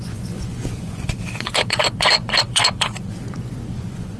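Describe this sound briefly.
Small glass jar of edible gold flakes handled close to the microphone: a quick run of sharp clicks and taps.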